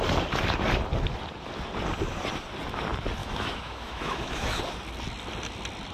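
Wind buffeting and clothing rubbing against a body-worn camera's microphone, with rustling through dry bank grass as the wearer moves, in irregular scraping bursts.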